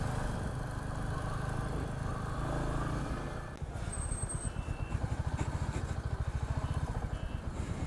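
Royal Enfield Hunter 350's single-cylinder engine running at road speed with wind noise. About halfway it drops to low revs, each firing pulse a distinct, even thump as the bike slows.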